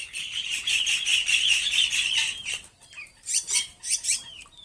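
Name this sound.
myna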